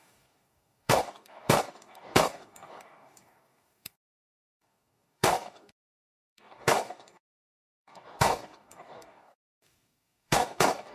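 Nighthawk Custom Bull Commander, a 1911 pistol in .45 ACP, fired eight times in three strings: three shots about half a second apart, three more about a second and a half apart, then a quick pair near the end. Each shot trails off in echo.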